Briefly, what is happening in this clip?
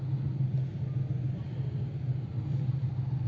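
Steady low mechanical hum of a running vehicle engine.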